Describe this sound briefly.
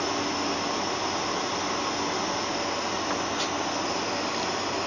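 Steady cabin noise inside a Boeing 747-400 over the wing while it taxis: an even hiss and hum from the engines and the air conditioning, with a faint steady tone under it.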